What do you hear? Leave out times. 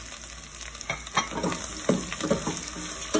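Sliced red onions sizzling in hot oil in a stainless steel pot, with a metal spoon clicking and scraping against the pot again and again as they are stirred in.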